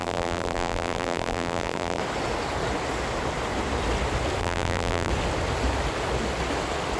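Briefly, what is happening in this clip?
Steady rushing of a creek flowing over rocks, with an uneven low rumble underneath.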